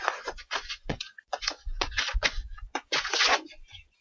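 Sheets of construction paper rustling as they are handled and shuffled, in a run of irregular scratchy bursts.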